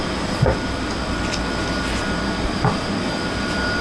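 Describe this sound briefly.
Steady mechanical hum of a bakery kitchen's machinery.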